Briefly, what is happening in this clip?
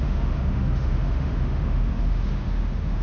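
Car ferry's engine running with a steady, loud, low drone.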